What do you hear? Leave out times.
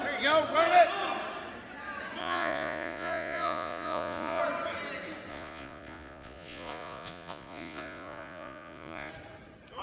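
Unintelligible shouting from several voices echoing in a gymnasium, with a few sharp knocks from the wrestlers on the mat.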